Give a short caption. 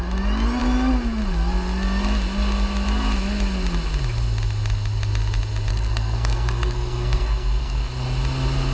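Car engine driven hard through an autocross course, its pitch climbing, dropping and climbing again as the driver accelerates and lifts between cones, over a heavy constant low rumble.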